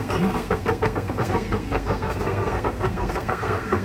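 Rasam simmering in a stainless steel pot after the rasam powder has gone in, its bubbles popping in a rapid, irregular patter over a low steady hum.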